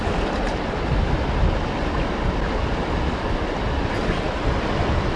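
Steady rush of fast river current running over rocks, with wind rumbling on the microphone.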